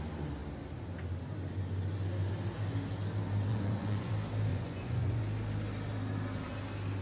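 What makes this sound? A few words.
traffic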